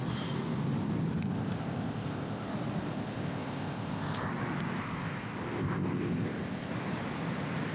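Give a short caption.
Steady rain falling on wet pavement.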